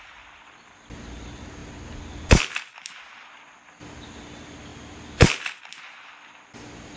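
Two rifle shots from a CZ 457 bolt-action .22 Long Rifle, about three seconds apart, each a sharp crack followed about half a second later by a much fainter click.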